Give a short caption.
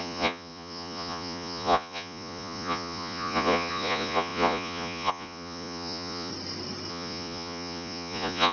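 Scattered metal clicks, clinks and knocks from a Lansky sharpening clamp, folding knife and hones being handled in their plastic case, over a steady high-pitched background tone.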